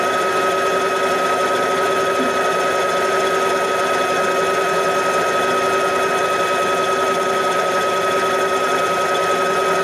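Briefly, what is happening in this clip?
Small metalworking lathe running steadily, turning a wooden lamp plinth, with an even, constant whine from its motor and gearing.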